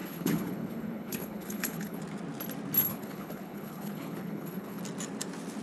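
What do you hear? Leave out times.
Small metallic clinks and knocks as nuts and washers are worked onto threaded steel hanger rods, with plastic wrapping rustling, over a steady low background hum.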